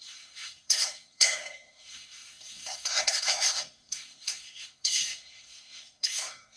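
Metal spatula scraping and stirring dried red chillies around an oiled pan in uneven strokes, a few ending in a short metallic clink. The chillies rustle crisply, roasted well.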